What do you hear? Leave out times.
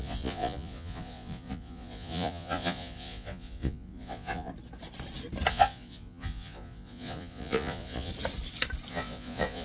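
Clear plastic bag crinkling and rustling as it is pulled off a nonstick pot.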